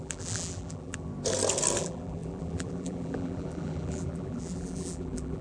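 Handling noise from a handheld phone being moved close to its microphone: rustling and rubbing with a few sharp clicks, the loudest rustle about a second in.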